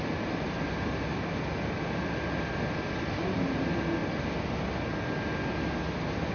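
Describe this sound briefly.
Steady room tone: an even hiss and hum, like a ventilation system.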